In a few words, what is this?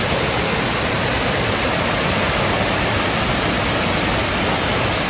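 waterfall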